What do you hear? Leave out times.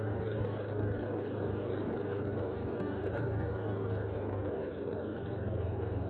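Motorcycle engine ridden hard.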